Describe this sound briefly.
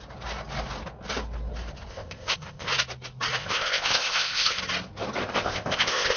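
Old wallpaper being torn and stripped off a plaster wall by hand.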